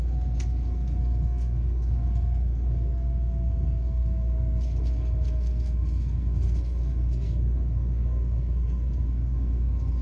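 Ride noise inside a Taiwan Railways EMU3000 electric train: a deep steady running rumble under a thin motor whine from its Hitachi SiC-VVVF traction system that falls slowly in pitch as the train slows toward a station. A few faint clicks come about halfway through.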